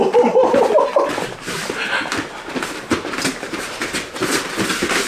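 Bare feet thumping and shuffling on foam mats during a karate-versus-capoeira sparring bout, with a brief voice about half a second in.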